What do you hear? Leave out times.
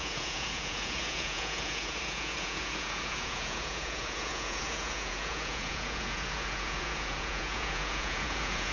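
N gauge model train running on the layout: a steady whirr of the small motor and wheels rolling on the track, over a constant low hum.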